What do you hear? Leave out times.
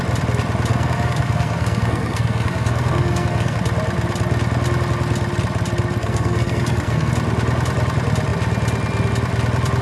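Motorbike engine running steadily while riding, its pitch shifting a little as the speed changes.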